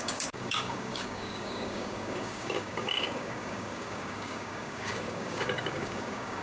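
Scattered light clicks and knocks of small objects being handled, two or three with a short high clinking ring, over a faint steady hiss.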